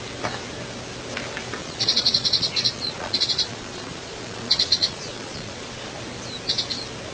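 An animal call, faint and high-pitched: four or five short trills of rapid pulses, about ten a second, each lasting under a second, starting about one and a half seconds in. Between them it is near silence.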